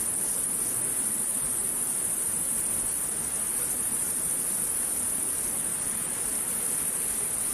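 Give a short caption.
Steady, unbroken high-pitched trilling of an insect chorus, such as crickets.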